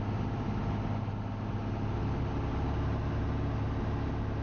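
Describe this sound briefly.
A light aircraft's engine and propeller running steadily, heard from inside the cabin as an even drone.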